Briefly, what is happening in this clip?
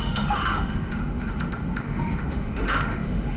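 Rose-ringed parakeet climbing about a wire cage: a few scattered light clicks and taps of beak and claws on the metal bars, over a steady low rumble.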